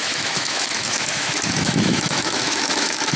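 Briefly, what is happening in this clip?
Model freight train running past: rapid clicking of the cars' wheels over the rail joints.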